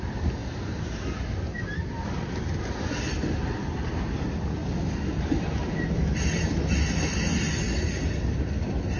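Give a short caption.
Freight cars of a manifest train rolling past at close range.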